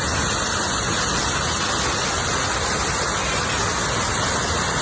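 Steady, loud rushing of fast-flowing floodwater.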